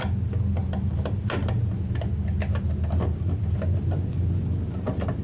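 Screwdriver turning a screw out of a sewing machine's plastic cover: irregular small clicks and scrapes, with one sharper click about one and a half seconds in, over a steady low hum.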